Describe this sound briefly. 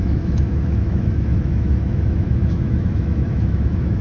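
Steady low roar of an airliner cabin in flight, engine and airflow noise heard at a window seat as the plane comes in over the city.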